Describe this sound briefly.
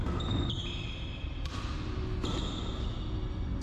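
Badminton rally.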